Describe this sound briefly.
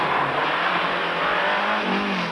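Rally car engine at full throttle on a dirty, gravel-strewn stage.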